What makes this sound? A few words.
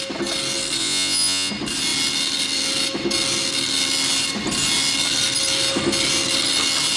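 mechanical noise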